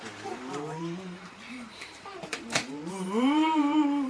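Wordless drawn-out voices, low and wavering, ending in a long rising-then-held "oooh" in the last second. Two sharp snaps about two and a half seconds in as the cardboard box is opened.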